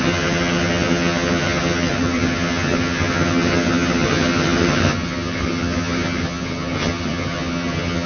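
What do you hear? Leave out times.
VDL DB300 double-decker bus in motion, heard from the upper deck: diesel engine and road noise running steadily.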